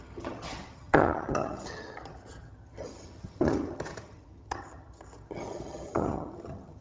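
Pencil marking lines on a wooden door jamb against a combination square: several separate strokes, each starting sharply and fading within about half a second, as a quarter-inch reveal is marked out.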